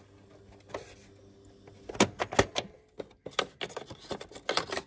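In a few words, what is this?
cassette player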